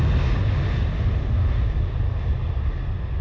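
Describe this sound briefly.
Boeing 767-300ER's twin General Electric CF6-80C2 turbofans at takeoff thrust as the airliner rolls down the runway and lifts off.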